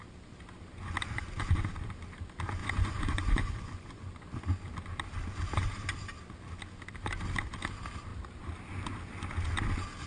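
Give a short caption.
Skis sliding and scraping over snow through turns, with low thumps as they ride over bumps and wind rushing on the microphone.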